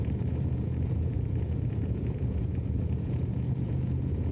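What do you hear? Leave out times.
A 305 sprint car's small-block V8 running steadily, heard close up from the car itself.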